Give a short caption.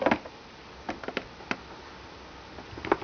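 Scattered light clicks and taps of handling close to the microphone, about a dozen at uneven intervals.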